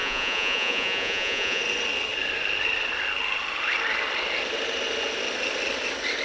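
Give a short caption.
High whine of the RC screw tank's electric drive motors and planetary gearboxes as it drives through snow.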